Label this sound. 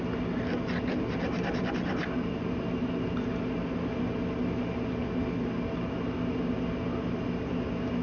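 fingernail scraping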